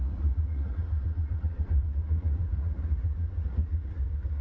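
Amtrak bilevel passenger cars rolling slowly past, a steady low rumble.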